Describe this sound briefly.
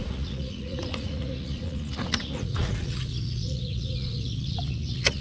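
Birds calling and chirping, with occasional faint clicks and knocks.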